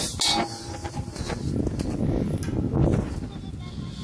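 Climbing a steep metal ladder: shoes and hands knock on the metal rungs and rails, with one sharp clank about half a second in.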